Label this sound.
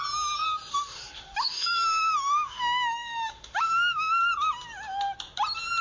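dog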